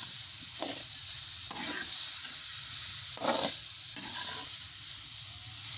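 Potatoes and cauliflower sizzling in hot masala in a metal karahi while a slotted metal spoon stirs and scrapes through them. A steady frying hiss, with a few sharp clinks of the spoon against the pan in the first half.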